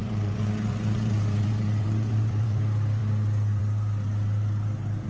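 Cub Cadet XT1 lawn tractor running steadily as it mows up leaves into its dual bagger: a constant low engine hum over the whir of the cutting deck.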